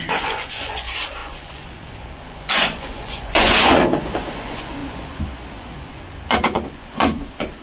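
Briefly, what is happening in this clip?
Plastic back cover of a Samsung LCD TV being unscrewed and lifted off its metal chassis: an irregular run of clicks, knocks and plastic rubbing and scraping.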